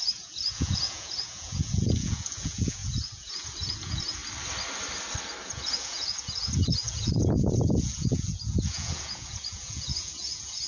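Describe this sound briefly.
Soybean seeds rustling as gloved hands stir and turn them on a plastic sheet while mixing in a seed-treatment chemical. Runs of quick, high chirps repeat throughout, and there are low rumbling bursts.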